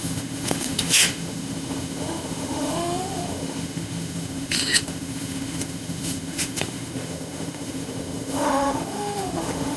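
Young kittens crying out while eating food scraps: two drawn-out, wavering cries, one about two and a half seconds in and another near the end, over a steady low hum. A few sharp clicks come between them, the loudest about a second in.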